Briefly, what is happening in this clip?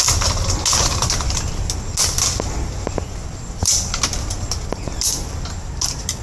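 Machete chopping through stems and branches in undergrowth: a string of sharp, irregular strikes, some coming in quick pairs.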